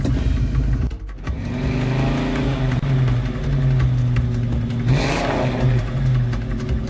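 Car engine running under acceleration, holding a steady hum with some revving, and a louder rush about five seconds in as the car passes close by.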